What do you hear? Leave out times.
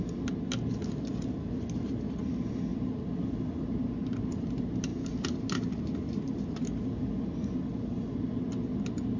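Scattered small clicks and taps of a Logitech G703 mouse's plastic shell and parts being taken apart by hand, over a steady low hum.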